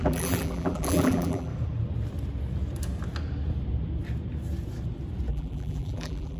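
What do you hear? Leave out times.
Hand socket ratchet clicking in quick runs as it turns out the fasteners holding a trunk latch actuator to the trunk lid.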